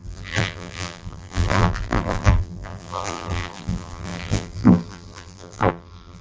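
Plastic roof vent on an RV being opened from inside, giving a string of separate clunks and knocks from its frame and hinged parts, the loudest about one and a half seconds in.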